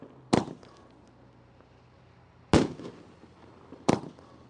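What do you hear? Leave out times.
500-gram fireworks cake firing its shells, each breaking overhead with a sharp, loud bang.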